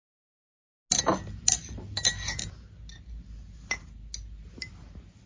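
After a second and a half of silence, ceramic mugs and glass drinking straws clink and tap in a quick cluster with a faint ring, followed by a few scattered lighter taps.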